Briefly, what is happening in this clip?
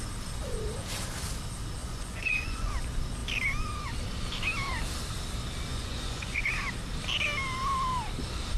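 Kitten mewing.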